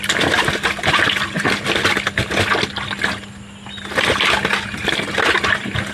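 Water sloshing and splashing in a steel bowl as hands rub and lift okra pods to wash them, with a short lull about halfway through and one sharper splash near the end.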